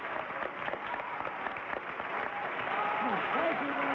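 Studio audience applauding steadily, with voices rising over the clapping in the last second.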